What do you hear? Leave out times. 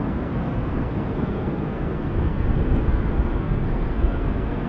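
Ocean surf breaking and washing in a steady rush, with wind buffeting the microphone.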